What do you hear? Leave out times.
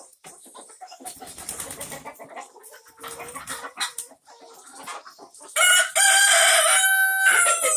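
A barnyard flock of chickens.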